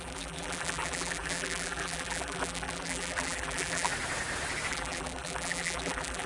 rain frog 210511 0085
Rain at night with frogs in the background